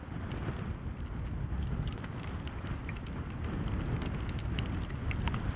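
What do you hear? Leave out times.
Wind buffeting the microphone as a steady low rumble, with scattered light ticks over it.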